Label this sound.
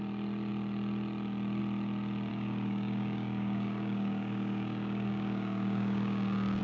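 tractor engine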